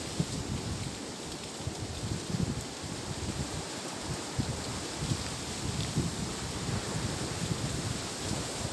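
Wind buffeting the microphone: a steady rushing noise with irregular low rumbling gusts. It drops away suddenly near the end.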